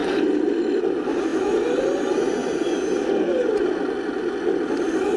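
Heng Long Walker Bulldog RC tank's simulated sound system playing a steady tank-engine rumble, with a few brief swells in pitch.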